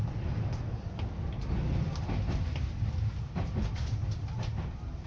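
Tokyu Toyoko Line commuter train running, heard from inside the carriage: a steady low rumble with scattered clicks of the wheels over the rails.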